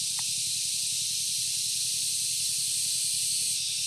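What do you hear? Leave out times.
A steady high-pitched hiss, with a faint, rapid low pulsing beneath it and a few faint ticks.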